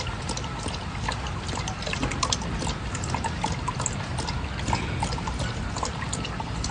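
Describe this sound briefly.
A dog lapping water from a plastic bucket: a run of small, irregular wet splashes and clicks over a low steady rumble.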